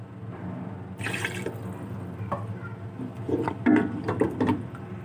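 Beef stock (yakhni) splashing and sloshing in a cooking pot, with a short hissing splash about a second in and a few short clatters around four seconds in.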